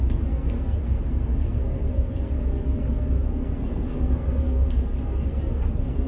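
Steady low rumble and hum of a container crane's machinery heard from the operator's cab while it handles a load, with faint whining tones and scattered light clicks.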